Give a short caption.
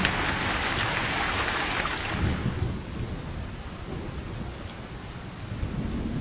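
Heavy rain pouring down with low rumbles of thunder now and then.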